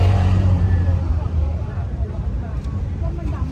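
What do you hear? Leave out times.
Small motorcycle passing close by.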